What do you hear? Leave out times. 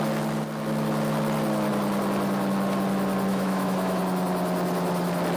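RAF 2000 gyroplane's engine throttled back.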